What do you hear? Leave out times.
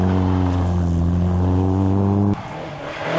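Race car driven hard, its engine revving up and falling back again and again through gear changes, with tyres squealing at times.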